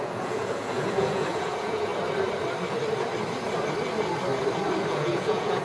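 LEGO motors and gear trains running steadily, with a continuous mechanical whir and clatter as the haunted house's motorised doors swing open.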